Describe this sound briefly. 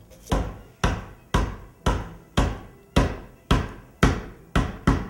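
Wood-carving tool chopping into a block of wood.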